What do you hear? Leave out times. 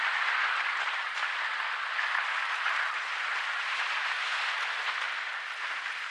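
Steady rushing noise of wind and tyres while riding a motorbike, with no engine note standing out.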